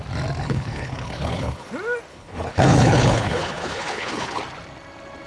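Tiger growling and roaring, a low rumble first, then a loud sudden roar about two and a half seconds in that fades away over the next two seconds.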